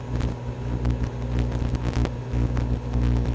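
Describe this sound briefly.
Microwave oven running with a steady low hum.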